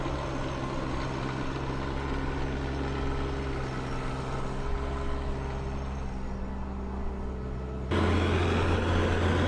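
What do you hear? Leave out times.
Bobcat E20 mini excavator's diesel engine running steadily as the machine travels on its tracks.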